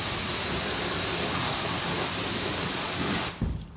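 High-pressure washer jet hissing steadily as it blasts water onto an upturned RC truck's chassis, stopping abruptly about three and a half seconds in, followed by a brief thump.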